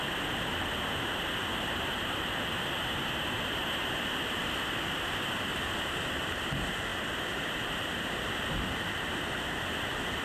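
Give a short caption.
Whitewater rapids rushing steadily: a loud, even hiss of churning water running between boulders.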